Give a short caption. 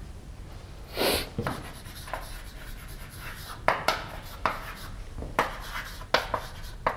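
Chalk writing on a blackboard: faint, irregular taps and short scraping strokes as letters are formed.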